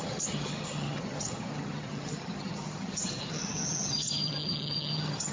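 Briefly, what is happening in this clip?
Birdsong laid over the pictures as a loop.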